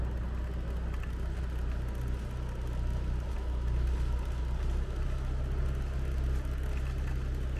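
Motorcycle engine running at a steady speed while being ridden, with a low steady hum and road and wind noise.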